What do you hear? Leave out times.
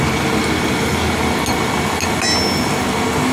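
Chopsticks clinking against a ceramic bowl while tossing coated potato sticks: about five sharp clinks.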